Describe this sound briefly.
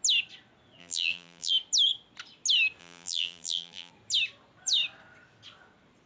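Long-tailed shrike (cendet) calling over and over.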